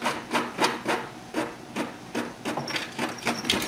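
Canon inkjet printer printing, giving a run of short faint clicks and whirs from its print head and paper feed.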